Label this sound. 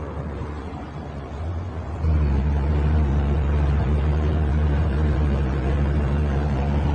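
diesel engine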